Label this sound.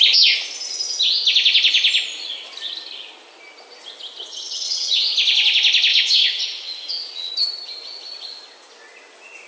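bird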